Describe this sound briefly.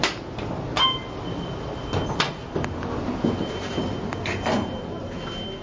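Otis Series 1 hydraulic elevator's doors sliding, with scattered clicks and knocks.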